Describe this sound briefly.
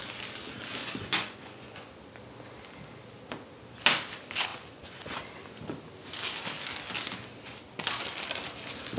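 Metal clip and ring of a lanyard clinking and jingling against a hardwood floor in irregular bursts as a kitten bats and drags it, with quieter gaps between the bursts.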